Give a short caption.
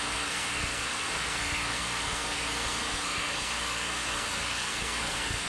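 Ryobi 18V cordless impact driver hammering continuously as it drives a long lag screw through an impact-rated socket into wet log wood, working hard under heavy load.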